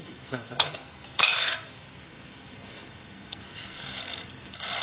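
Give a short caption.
Metal parts of a scooter's CVT variator clinking and clattering as they are handled and set down.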